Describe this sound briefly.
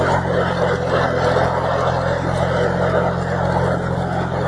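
Fiat 480 tractor's three-cylinder diesel engine running steadily under load while ploughing.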